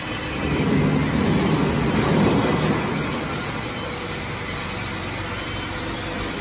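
A vehicle engine running steadily. It swells louder for about two seconds, starting about half a second in, then settles back.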